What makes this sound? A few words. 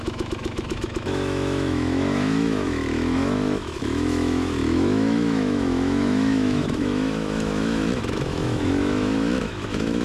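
dirt bike engine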